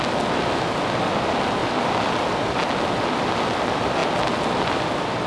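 Steady background hiss of room tone, with a few faint clicks.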